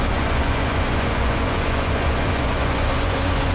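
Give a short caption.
Heavy machinery engine, most likely the mobile crane's diesel, running steadily with a low rumble while it lifts a load.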